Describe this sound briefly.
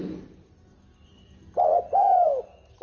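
Spotted dove cooing over and over.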